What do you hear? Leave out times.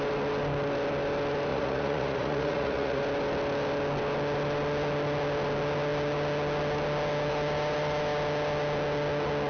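Electric motor and propeller of an RC FPV plane heard from the onboard camera in flight: a steady, very loud whine made of several fixed pitches that drift only slightly, as the throttle stays nearly constant.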